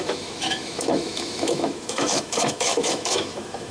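Toothbrush bristles scrubbing and scratching over a circuit board to clear loose solder balls left from desoldering, an irregular run of short scratchy strokes and clicks that comes thickest in the second half.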